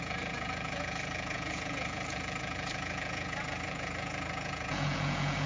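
Backhoe loader's diesel engine idling steadily. About four and a half seconds in, it becomes suddenly louder, with a regular pulsing throb.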